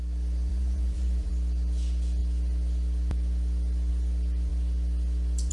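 Steady low electrical mains hum with a few higher overtones, fading in at the start and cutting off abruptly near the end. A faint click comes about halfway through.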